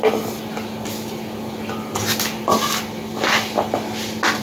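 Scattered light clicks and knocks as peeled garlic cloves are dropped into a glass blender jar and handled on a wooden table, over a steady low hum.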